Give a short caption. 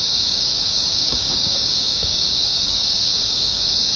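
A steady high-pitched hiss.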